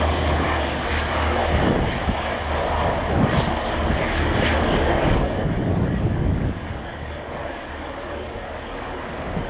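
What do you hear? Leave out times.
Class 185 Desiro diesel multiple unit passing at speed.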